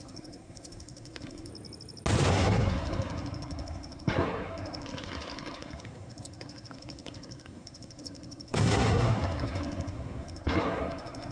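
Aerial fireworks shells exploding: two loud booms about two and a half and eight and a half seconds in, each followed about two seconds later by a smaller bang, every report trailing off in a long rumbling echo.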